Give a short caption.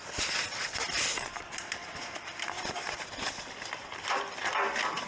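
Hand work on engine parts: scattered clicks and knocks of metal parts and tools, with stretches of rubbing and rustling between them.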